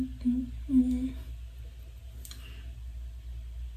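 A woman humming a few short held notes to herself, closed-mouthed, over the first second and a half, then a single small click a little past halfway, over a steady low background hum.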